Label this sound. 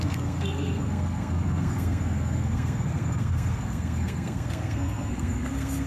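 rumble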